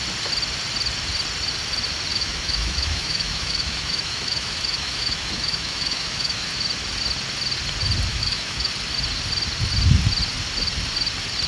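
Insects chirping in a steady, high, pulsing chorus, about three pulses a second. Two brief low rumbles come in near the end.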